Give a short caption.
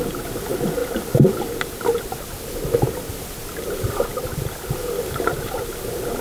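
Muffled underwater sound from a snorkeler's camera held under water: low sloshing and gurgling of moving water with scattered dull thumps.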